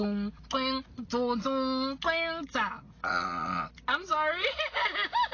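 A woman sings a few short held notes, then lets out one short burp about three seconds in. Quick breathy laughing sounds follow.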